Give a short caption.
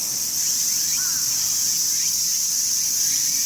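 Steady, high-pitched shrilling of a chorus of summer insects, unbroken throughout.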